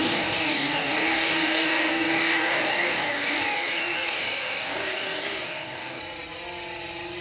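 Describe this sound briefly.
Small quadcopter drone's propellers whining as it flies away and climbs, fading steadily as it gets farther off.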